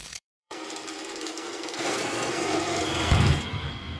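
A short snip of tailor's shears, then a sewing machine stitching steadily and getting louder. Near the end comes a low thud and the machine's high rattle stops.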